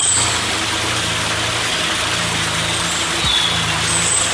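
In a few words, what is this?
songbird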